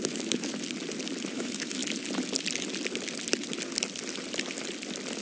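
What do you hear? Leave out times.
Snow falling and pattering on leaves, branches and ground: a dense, irregular patter of small ticks over a steady hiss.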